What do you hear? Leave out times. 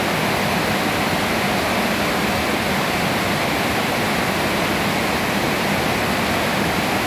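Steady rain falling on leafy trees, an even, unbroken hiss that neither swells nor fades.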